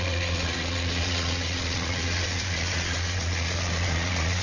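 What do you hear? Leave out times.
Amtrak Southwest Chief's baggage car and bi-level Superliner coaches rolling past close by as the train pulls out of the station, a steady rumble of wheels on the rails over a low hum.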